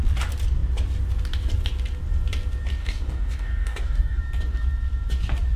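Footsteps scuffing and crunching on a debris-strewn concrete staircase, over a low steady rumble. A few faint high held tones come in about half a second in and stop shortly before the end.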